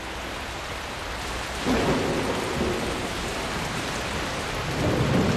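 Steady heavy rain with rolling thunder, the thunder swelling about two seconds in and again about five seconds in.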